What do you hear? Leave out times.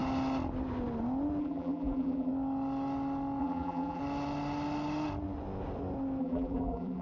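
Engine of a vehicle lapping a race circuit, heard onboard and working hard.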